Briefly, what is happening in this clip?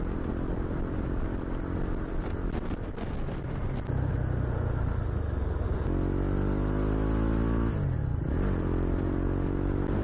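A road vehicle's engine running, heard from on board under a loud, steady rumble of road noise.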